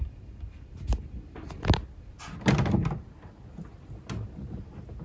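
A handful of faint knocks and clicks of hands handling things around an Epson flatbed scanner, with a louder scuffing knock about two and a half seconds in.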